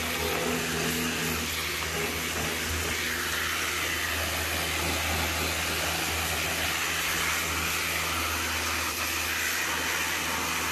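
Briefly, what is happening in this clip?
Pressure washer running steadily, its motor and pump humming under the hiss of the water jet spraying onto a car engine.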